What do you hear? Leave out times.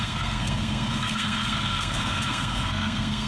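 Tour boat's engine running with a steady low hum under a constant rush of water.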